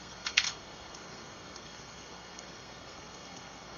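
A quick run of sharp computer clicks about half a second in, then faint room tone.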